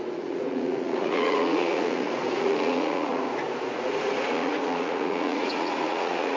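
Two drag-racing cars launching off the start line and accelerating hard, the engines' sound jumping up loud about a second in and staying at full throttle as they pull away down the strip.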